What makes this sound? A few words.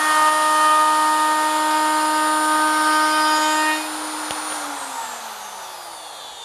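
router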